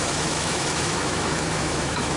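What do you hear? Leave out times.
Chopped onions with ginger-garlic paste frying in oil in a pan, giving a steady sizzle as a wooden spatula stirs them while they soften toward golden.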